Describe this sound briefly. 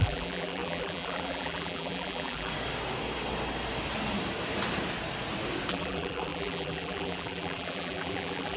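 Vacuum cleaner running steadily as its floor head is pushed over a hard wooden floor, with a few light knocks along the way.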